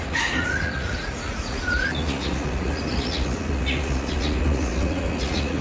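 Outdoor ambience with scattered short bird chirps and calls over a low background rumble, a light click about half a second in, and a faint steady high tone in the second half.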